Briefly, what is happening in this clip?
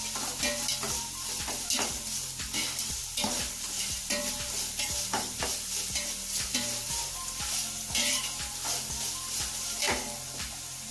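Sliced onions sizzling in hot oil in a metal pot while a metal spatula stirs them, scraping against the pot at an irregular pace, with one louder scrape late on. The onions are being sautéed until soft.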